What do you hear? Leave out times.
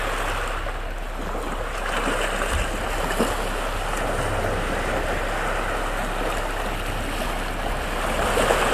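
Sea waves washing on a shore in a steady wash.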